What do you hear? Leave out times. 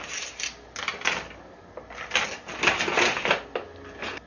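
Plastic packaging bag of dried Chinese glass noodles crinkling and rustling in irregular bursts as the stiff noodles are handled.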